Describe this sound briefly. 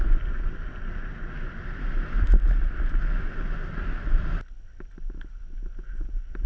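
Wind buffeting the microphone of a mountain-bike action camera and knobby tyres rolling over a dry dirt singletrack, with sharp rattles and clicks from the bike over bumps.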